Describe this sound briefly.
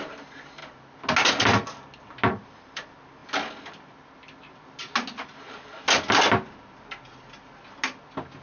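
A cat swatting and clawing at a desktop computer's DVD drive tray and plastic front panel.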